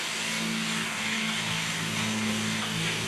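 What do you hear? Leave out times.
Quarry stone-cutting machine running: a steady hiss over a motor hum that shifts in pitch a few times.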